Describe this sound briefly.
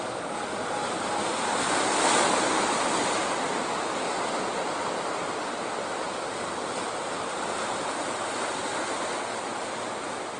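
Sea surf: a steady wash of breaking waves.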